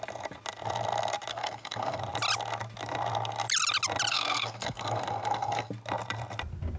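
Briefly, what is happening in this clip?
Fast-forwarded sound of screws being backed out of a Roomba 650's underside with a screwdriver and set down on a wooden table: quick clicking and rattling.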